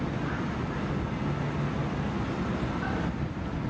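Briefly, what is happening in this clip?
V-set double-deck intercity electric train pulling into the platform, its wheels rumbling and motors humming steadily, growing slightly louder as the cars draw level.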